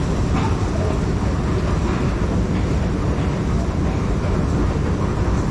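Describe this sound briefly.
Steady low rumbling noise.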